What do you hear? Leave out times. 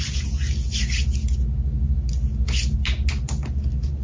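Tarot cards handled and shuffled by hand, faint.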